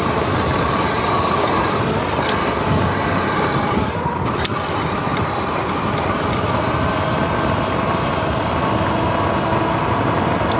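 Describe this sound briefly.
Sur-Ron X electric dirt bike's motor whining as it accelerates.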